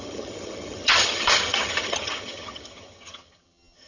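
A bow shot: a loud, sharp crack about a second in, a second crack about half a second later, then a few smaller crackles that fade out.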